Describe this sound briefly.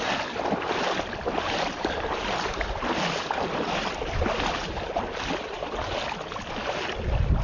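Water splashing and dripping as a wet cast net is gathered up by hand out of shallow water.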